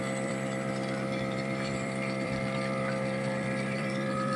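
A foaming machine's built-in compressor and pump run with a steady, even hum while its hose sprays a jet of foam.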